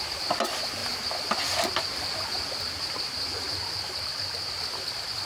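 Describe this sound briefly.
Steady high-pitched drone of insects, with a few sharp clicks and knocks scattered through it.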